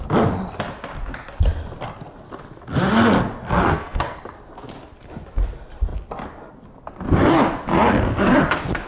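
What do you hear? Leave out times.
Skis being packed into a hardside roller ski bag: irregular scraping and knocking as the skis are pushed in and shifted, with several louder rushing sweeps.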